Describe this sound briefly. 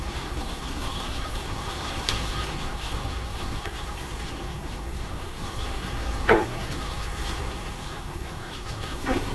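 Steady rain with scattered sharp drips and splats from water running off a corrugated roof edge.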